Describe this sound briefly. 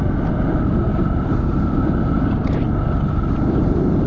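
Wind buffeting the microphone of a bike-mounted action camera riding at about 30 km/h: a steady, loud, low rushing.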